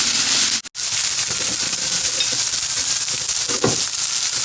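Diced bell peppers and onion sizzling in hot oil in a frying pan, with a wooden spatula stirring them at the start. The sound drops out briefly just under a second in, then the sizzle carries on a little softer.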